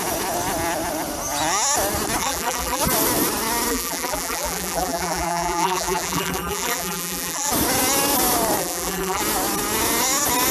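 Dirt bike engine running under the rider, its revs rising and falling as it rides along a rough dirt track, with a buzzy tone and two short loud bursts along the way.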